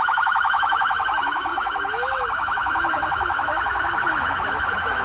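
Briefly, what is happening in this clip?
Police siren sounding steadily in a fast warble, with people talking underneath.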